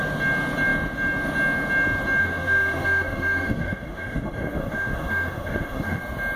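Railroad crossing warning bell ringing with a steady, evenly pulsing high tone while a freight train approaches. A low drone underneath fades out about halfway through.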